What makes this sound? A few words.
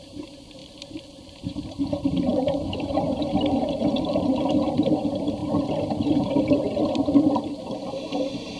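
water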